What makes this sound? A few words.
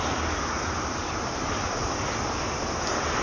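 vehicle noise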